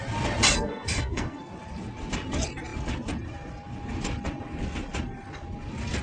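An Indian Railways electric locomotive followed by red passenger coaches passing close by on a steel truss bridge: a steady low rumble of wheels on rails, with repeated sharp clacks and a faint steady high tone running underneath.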